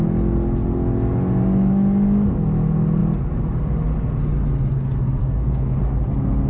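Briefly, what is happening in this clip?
VW Golf 7 GTI TCR's turbocharged 2.0-litre four-cylinder engine heard from inside the cabin.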